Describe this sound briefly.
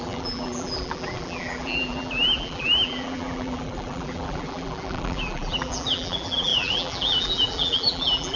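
Songbirds singing in short, quick, high phrases that come and go, over a steady outdoor hiss.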